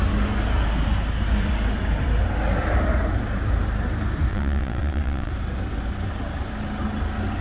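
Ford S-Max's 2.0 TDCi EcoBlue four-cylinder diesel idling steadily, a low rumble with a faint even hum.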